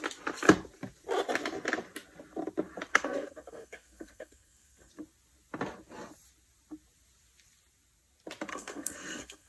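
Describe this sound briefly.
Gloved hands handling and opening a cardboard product box: irregular rubbing, scraping and sharp taps of cardboard.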